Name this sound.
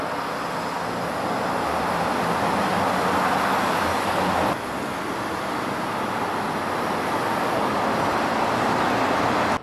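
vehicle noise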